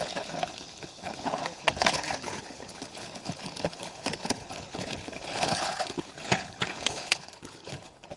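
Handling noise on a boat deck: irregular clicks, taps and rustling, with a sharper knock about one and a half seconds in.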